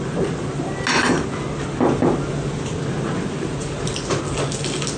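A metal fork clinks sharply against a plate about a second in, then knocks twice more a second later. Faint crackles of crisp fried samosa pastry follow near the end as it is broken and bitten.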